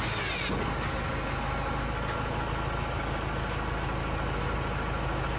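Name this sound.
power drill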